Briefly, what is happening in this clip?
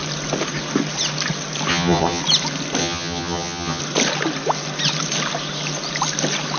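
Koi pond water trickling and splashing, with scattered small plinks and drips over a steady low hum.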